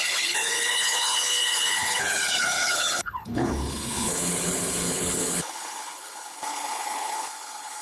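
Electric hand planer running as it shaves a wooden block, its motor pitch sagging as each pass bites. After a short break about three seconds in, a bandsaw runs and cuts through a hardwood board.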